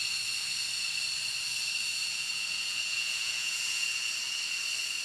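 F-16 fighter's turbofan engine whining steadily as the jet taxis past, two high, unchanging tones over a roar.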